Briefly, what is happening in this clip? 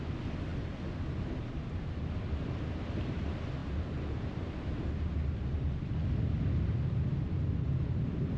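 Harbour ferry under way: a steady low rumble of its engines mixed with water churning along the hull, and wind buffeting the microphone, swelling slightly a couple of times.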